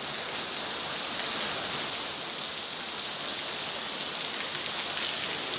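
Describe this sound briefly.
Heavy rain falling steadily, splashing on paving and roofs as a dense, even hiss.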